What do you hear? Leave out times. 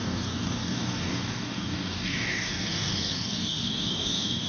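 Automatic longitudinal seam welder laying a straight weld: the welding arc gives a steady hiss over a low machine hum.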